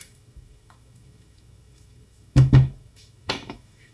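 A spatula knocked against the rim of a frying pan: two sharp knocks in quick succession a little past halfway, then a weaker double knock about a second later.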